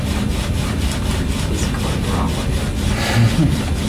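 RoboSapien toy robot's gear motors grinding as it walks, a steady rhythmic mechanical noise.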